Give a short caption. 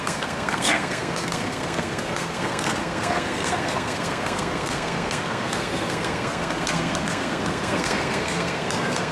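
Footfalls of a pack of marathon runners on an asphalt road, many quick irregular slaps over a steady outdoor hubbub of crowd and street noise.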